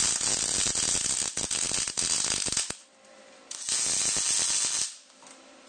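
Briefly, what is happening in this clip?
Wire-feed (MIG) welder arc crackling and buzzing on steel.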